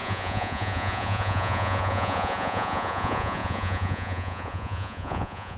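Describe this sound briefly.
Freight train of loaded coal cars rolling past close by: a steady rolling noise of steel wheels on rail.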